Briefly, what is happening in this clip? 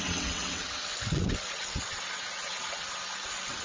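Angle grinder cutting into a steel ball bearing.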